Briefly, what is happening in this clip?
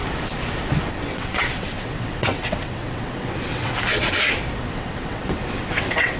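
Kitchen knife trimming fat off a raw ribeye steak on a plastic cutting board: scattered short taps and scrapes of the blade against the board, with quiet stretches between.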